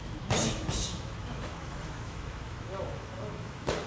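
Boxing gloves striking focus mitts: two quick smacks about half a second in, then another just before the end, over a steady low rumble.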